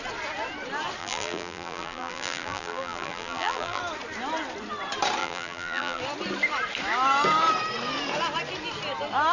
banho de rio - povo kalunga
Brazil, August 2009